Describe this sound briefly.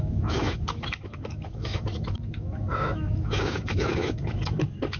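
A person slurping thin noodles and broth from a spoon and chopsticks, with mouth and breathing sounds between bites.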